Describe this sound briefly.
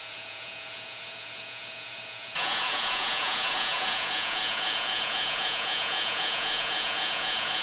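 Bench belt grinder sharpening a Fiskars X7 axe head. The grinder first runs steadily.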